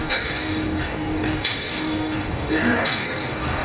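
Metal gym weights clanking: three sharp, ringing metallic clinks about a second and a half apart.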